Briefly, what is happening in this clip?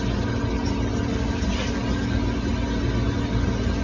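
A steady low machine hum made of several fixed tones, with a few faint ticks.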